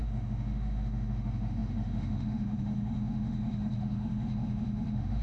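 Ford Bronco's engine running at idle as the truck creeps into position for a strap recovery, with a brief rise in the engine note near the end.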